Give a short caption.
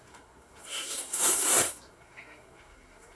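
A person slurping instant ramen noodles.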